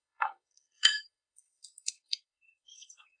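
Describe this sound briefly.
Silicone spatula stirring softened butter into a runny dough in a glass bowl.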